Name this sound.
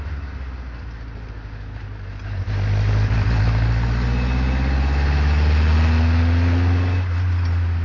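car engine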